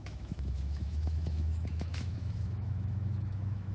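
A low, steady motor hum that grows louder about half a second in and steps up slightly in pitch partway through, with scattered light snaps and rustles of leaves and twigs.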